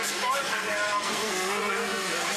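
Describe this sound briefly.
Several motocross bikes' engines revving around the track, their pitch rising and falling as they accelerate and back off, with a steady low drone underneath.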